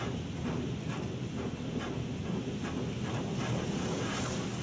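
D&S 5000 in-bay automatic car wash spraying its high-pressure rinse over the car, heard from inside the cabin as a loud, steady rush of water on the windshield and body. The rush pulses about three times a second over a low steady hum.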